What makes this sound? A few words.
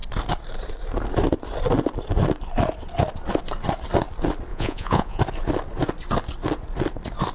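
ice chewing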